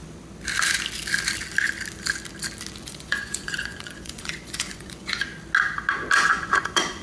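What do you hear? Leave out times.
Small foam beads poured and shaken out of a plastic container into a glass bowl.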